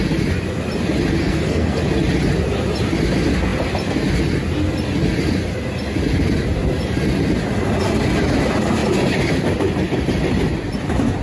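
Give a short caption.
Freight train of loaded crude oil tank cars rolling past close by, steel wheels clicking over the rail joints under a dense rumble.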